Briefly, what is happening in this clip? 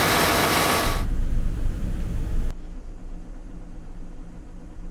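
Combine harvester running loud and steady, a rushing machine noise over the engine.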